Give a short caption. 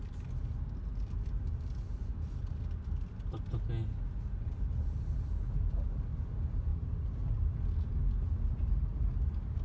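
Car cabin noise while driving slowly on a dirt and gravel road: a steady low rumble of engine and tyres.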